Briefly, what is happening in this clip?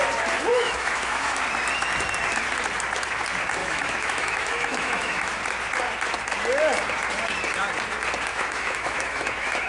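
Audience applauding, a dense, steady clapping that starts suddenly.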